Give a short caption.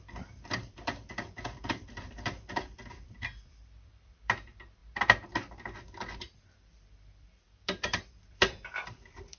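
Screwdriver turning the captive screws of an HPE ProLiant DL380 Gen9 CPU heatsink: runs of rapid dry clicking and ticking, broken by short pauses.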